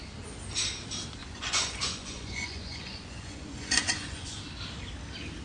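A few short scrapes and clinks as soil and a plant's root ball are handled against a small glazed ceramic pot on a tiled floor. The loudest is a double clink about four seconds in, over a steady low background.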